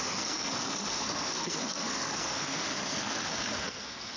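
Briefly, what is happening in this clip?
Mountain stream water running over rocks close by, a steady rushing noise.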